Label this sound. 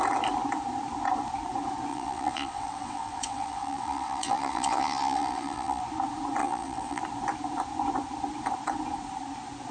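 hum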